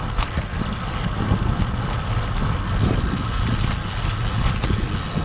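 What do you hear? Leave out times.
Wind buffeting the microphone of a handlebar-mounted camera on a moving road bike, with a steady low rumble of tyres on the pavement and a few faint clicks.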